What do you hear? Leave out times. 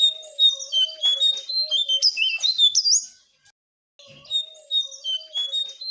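Jongkangan (cingcoang coklat) songbird singing.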